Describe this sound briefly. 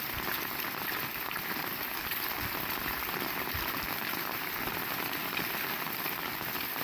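Heavy rain falling steadily, a dense even hiss of drops striking surfaces, with scattered sharper drip ticks.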